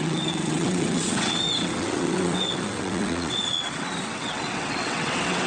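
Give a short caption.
Steady heavy road traffic, with trucks and other vehicles passing and engine and tyre noise throughout.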